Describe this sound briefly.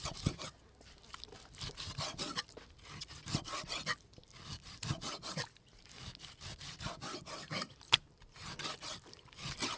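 Chinese cleaver cutting raw pork on a thick wooden chopping block: a steady run of rubbing, sawing strokes as the blade is drawn through the meat, with a few sharper knocks of the blade on the wood.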